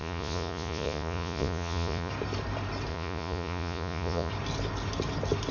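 Metal spoon stirring a thickening watermelon juice and starch mixture in a pot, with scattered soft taps and wet sloshing. A steady low hum runs underneath.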